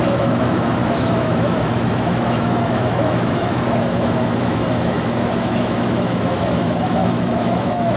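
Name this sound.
bird chicks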